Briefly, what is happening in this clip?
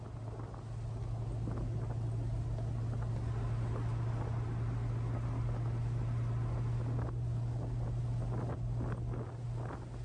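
1965 Pontiac GTO's V8 engine running at a steady low note, with a few brief dips, over a rushing noise like wind on the microphone.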